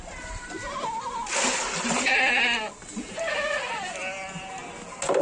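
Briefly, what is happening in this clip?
Several goats bleating, with calls overlapping and wavering in pitch.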